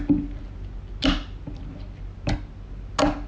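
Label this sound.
slime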